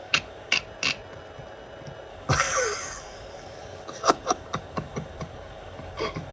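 A series of sharp clicks and knocks, then a sudden heavy thud about two and a half seconds in, followed by a brief falling cry: a person falling hard to the floor behind a bar counter.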